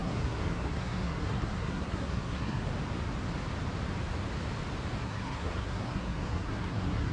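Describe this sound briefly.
Ocean surf breaking and white foam washing up a sandy beach: a continuous rush of water with a strong low rumble.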